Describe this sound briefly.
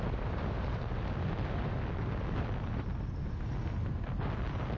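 Wind buffeting the helmet camera's microphone during a parachute canopy descent: a steady, loud rush heavy in the low end.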